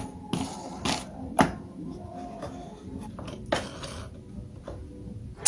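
Light knocks and clicks of plywood fence parts being handled, about six over four seconds. Near the end the drill press motor suddenly starts running loudly with a high whine.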